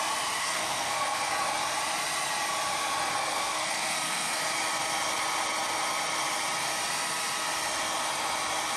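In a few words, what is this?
hair dryer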